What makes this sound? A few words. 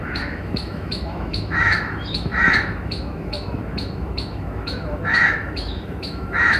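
crow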